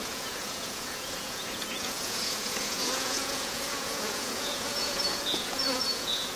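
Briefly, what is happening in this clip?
Honeybees from an opened hive buzzing in a low, steady hum around a brood frame lifted out and thick with bees.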